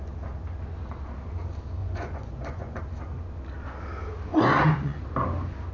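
A person clears their throat loudly once, about four and a half seconds in, followed by a shorter, quieter throat sound, over faint light ticks and a low steady hum.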